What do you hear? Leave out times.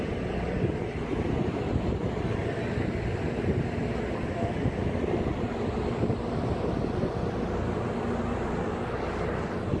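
A tender boat under way, its engine droning steadily over a constant rush of noise.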